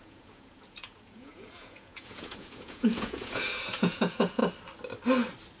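Breathy laughter: a run of short, quickly repeated 'ha' pulses starting about two and a half seconds in, with one more burst near the end.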